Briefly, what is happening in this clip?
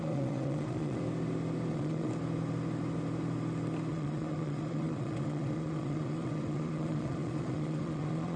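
Power-seat motors of a 2013 Porsche Cayenne driver's seat humming steadily as the seat is run through its full travel to reset the memory-seat function.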